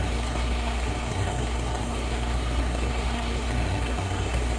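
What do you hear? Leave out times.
A steady, unchanging low machine hum with a buzz of many overtones, starting abruptly.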